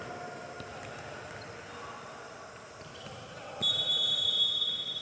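Footballs being kicked and bouncing on a hardwood sports-hall floor, with running feet, in an echoing hall. A high steady tone starts about two-thirds of the way in.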